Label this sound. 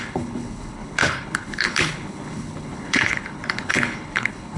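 napkin rings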